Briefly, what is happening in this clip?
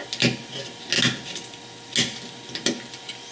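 Several short, sharp clicks and small knocks of a circuit board being popped out of its clips in a plastic housing.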